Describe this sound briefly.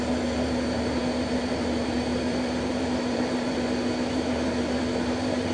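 Daewoo DMV-500 CNC vertical machining center running with a steady mechanical hum and a thin high whine.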